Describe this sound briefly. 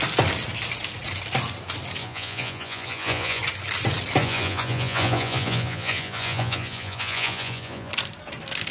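Twin-shaft industrial shredder crushing hard plastic scrap.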